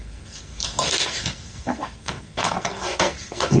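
Handling noise from laser-cut wooden model kit parts being moved and set into place on a worktop: a string of irregular light rustles and soft taps that starts about a second in.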